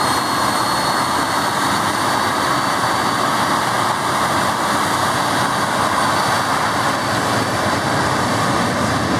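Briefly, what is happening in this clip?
Cessna Citation Bravo's twin Pratt & Whitney PW530A turbofans running loudly on the runway.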